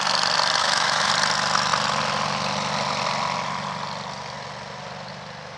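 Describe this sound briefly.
Four-stroke engine and propeller of a powered-paraglider trike running at power.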